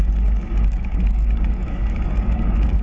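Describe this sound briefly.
Wind buffeting the microphone of a handlebar-mounted camera on a mountain bike descending fast, a loud steady rumbling rush, mixed with the hum of all-terrain tyres on asphalt.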